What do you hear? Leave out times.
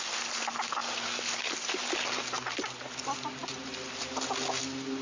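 Chickens clucking softly with a low, drawn-out murmur while foraging, with many short ticks and rustles from pecking and scratching in dry leaves.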